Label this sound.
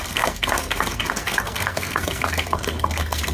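applause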